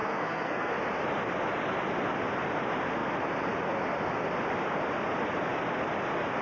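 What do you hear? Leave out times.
Whitewater rapids rushing steadily, a continuous dense hiss of churning water.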